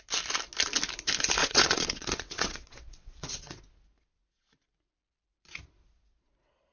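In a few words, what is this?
foil wrapper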